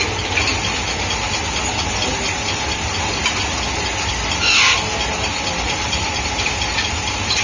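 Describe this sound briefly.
Belt-driven metal-spinning lathes running steadily, with hand tools scraping against spinning aluminium pots as they are formed. A few short, sharp metallic scrapes stand out.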